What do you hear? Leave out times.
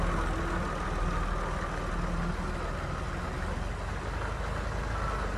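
Farm tractor's diesel engine running steadily at close range, with a high whine that comes and goes and a few sharp clanks.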